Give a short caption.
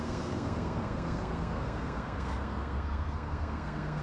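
City street traffic: a steady low rumble of passing cars and other road vehicles.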